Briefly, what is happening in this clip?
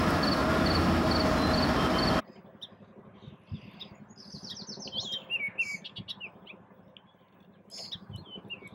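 Marsh ambience.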